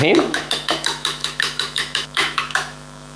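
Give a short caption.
Four eggs with salt being beaten in a bowl.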